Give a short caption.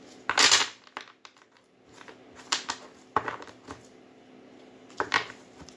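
A deck of tarot cards being handled: cards swept together off a table.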